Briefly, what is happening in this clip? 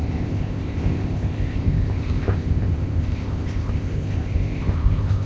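A train rolling past on the rails: a steady, loud rumble of wheels and cars, with a few brief high wheel squeals.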